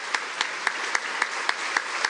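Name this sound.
applause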